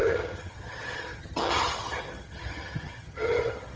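A man breathing hard while holding a side plank: a few short, forceful breaths, the loudest a sharp exhale about one and a half seconds in.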